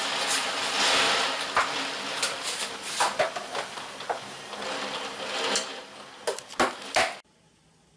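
Torrential rain pouring down in a storm, a dense hiss with many sharp knocks against the window. About seven seconds in it cuts abruptly to a much quieter, steady rain hiss.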